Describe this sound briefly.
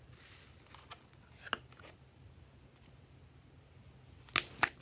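Handling noises from slime play: clicks and rustles of a plastic case, and sticky crackling and squishing as a blob of blue jelly slime is lifted and set into a tray of slime.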